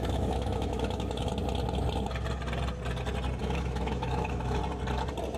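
A V8 muscle car's engine idling with a loud, steady rumble.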